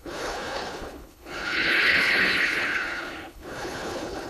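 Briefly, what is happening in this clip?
A woman breathing deeply and audibly to recover after a hard high-intensity interval.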